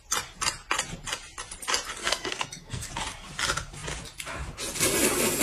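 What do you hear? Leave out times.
Close-miked eating sounds: quick wet chewing and lip clicks.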